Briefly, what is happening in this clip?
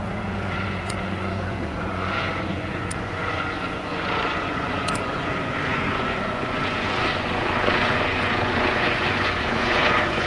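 Class 66 diesel-electric locomotive's two-stroke EMD V12 engine running as the locomotive approaches slowly, a steady droning note whose pitch shifts slightly as it works.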